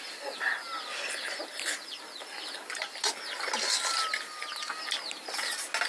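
Chickens and other birds calling steadily as many short, high falling chirps and a few longer falling whistles. Sharp clinks of metal spoons against steel bowls come every second or so.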